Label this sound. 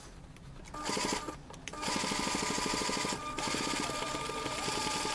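sewing machine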